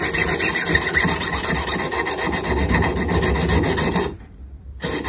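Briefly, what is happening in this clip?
Diamond honing paddle rubbed rapidly back and forth along the steel bevel of a Stubai drawknife, a dense scraping rasp, in the first stage of sharpening that works off the factory machining marks.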